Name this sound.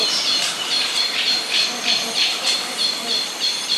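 insect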